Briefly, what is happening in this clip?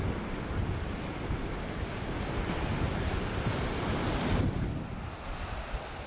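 Ocean surf washing onto the beach, with wind buffeting the microphone in a heavy low flutter.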